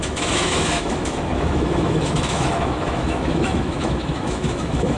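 Class 08 diesel shunter slowly hauling a rake of loaded JNA ballast wagons through the yard: a steady rumble of wagon wheels on the rails with some clickety-clack, and a short hiss about half a second in.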